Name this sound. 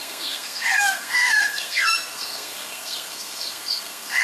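magpie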